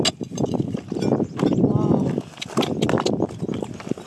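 Digging in rocky ground: a steel digging bar scraping into gravel and loose stones crunching as they are shifted by hand. Several sharp clicks of stone knocking on stone or metal come at about a quarter second in and in a cluster around three seconds.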